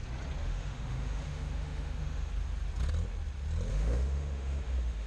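Classic cars driving past one after another with a low engine rumble. One engine revs up, rising in pitch, about three and a half seconds in.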